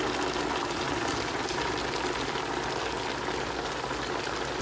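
A pot of steak, carrots and peppers cooking in sauce on the stove, with a steady bubbling, sizzling hiss and light crackles.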